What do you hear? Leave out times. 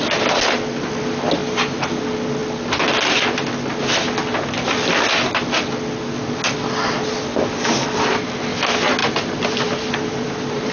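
Trim channel being pushed and slid onto the edge of a pinball backglass: scattered scraping, rubbing and small clicks as it is worked along the edge, over a steady low hum. The trim goes on snug but not super tight.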